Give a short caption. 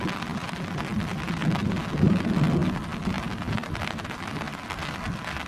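Water splashing and sloshing as hands grope through shallow muddy water.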